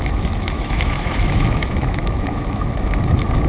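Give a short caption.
Steady low rumble of a vehicle travelling along a rough, patched asphalt road, with wind on the microphone.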